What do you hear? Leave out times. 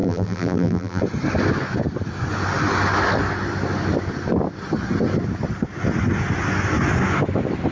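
Moving truck heard from its open cargo bed: heavy wind buffeting the microphone over the truck's running and road noise, with frequent irregular gusts and knocks.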